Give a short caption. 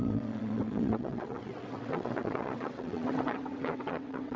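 Outboard motor of a river tour launch running under way.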